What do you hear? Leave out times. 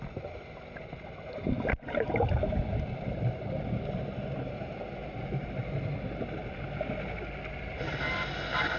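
Scuba regulator breathing heard underwater.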